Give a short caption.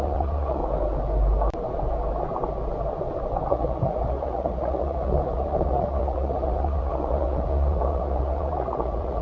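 Steady, muffled underwater ambience of a shallow stream, as picked up by a submerged camera: an even watery hiss over a low rumble.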